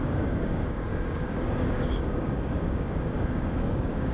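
2014 Suzuki DR650's single-cylinder engine running at a steady cruise, mixed with wind rushing over the microphone.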